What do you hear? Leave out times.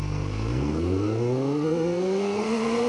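Motorcycle engine accelerating as the rider opens the throttle.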